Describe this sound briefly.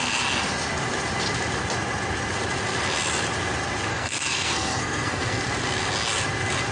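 Electric drain-cleaning machine running, its spinning spiral cable being fed by hand into a clogged water pipe.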